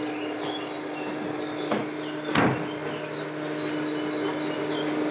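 Wakeboard boat's engine idling with a steady low hum, with a sharp knock about two and a half seconds in.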